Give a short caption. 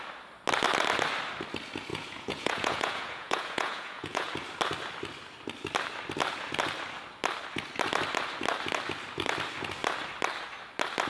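Brothers Sky Wide 204-shot 500 g fireworks cake firing.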